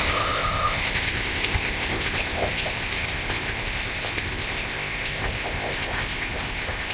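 Steady rain falling, with the light ticks of single drops close by.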